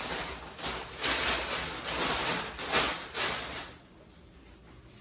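Plastic sheeting rustling and crinkling as it is handled and wiped down, in several louder surges, stopping about three and a half seconds in.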